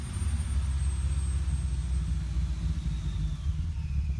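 Supercharged Subaru EJ25 flat-four with large custom cams idling at about 1200 rpm, heard from inside the cabin. It is a steady low running sound, with a faint high whine that drops in pitch near the end.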